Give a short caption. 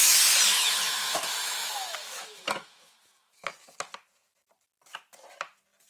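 Miter saw starting abruptly and running steadily while the blade crosscuts a short wooden block against a stop block.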